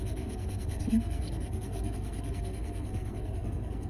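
Graphite pencil shading on sketchbook paper with the side of the tip, a soft, steady scratching of the lead across the paper.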